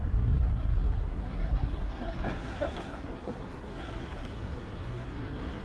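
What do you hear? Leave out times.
City traffic noise, a steady hum of passing vehicles.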